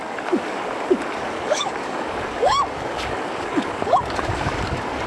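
Shallow rocky stream running, with splashing as hands scoop and grope through the water between the stones, and short gurgling plinks scattered throughout.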